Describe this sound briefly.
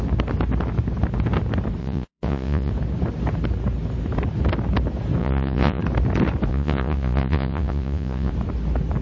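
Heavy wind buffeting the microphone on an open boat, a loud, steady rumble with constant crackling gusts.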